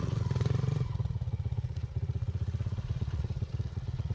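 Kawasaki KLX dirt bike's single-cylinder four-stroke engine pulling under light throttle, then easing off about a second in to a low idle with each firing beat distinct.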